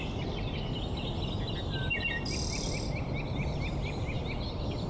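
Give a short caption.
Birds calling and chirping at daybreak over a steady low background noise of the lakeside.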